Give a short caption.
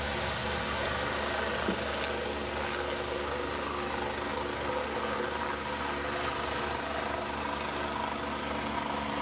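Twin-engine medical helicopter lifting off and flying overhead, its rotors and turbines running loud and steady.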